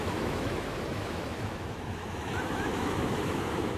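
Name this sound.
waves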